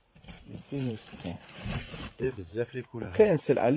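Speech: a voice talking indistinctly after a brief pause at the start.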